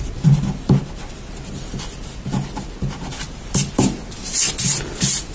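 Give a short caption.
Rubber eraser rubbing back and forth on drawing paper, erasing pencil guide lines, in irregular strokes.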